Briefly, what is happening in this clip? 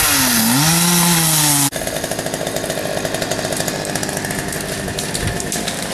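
Chainsaw running at full throttle, its note sagging and climbing again and again as it cuts into a tree trunk.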